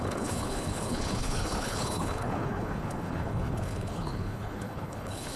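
Fishing reel being cranked in spells, its gears whirring and clicking, over a steady low rumble.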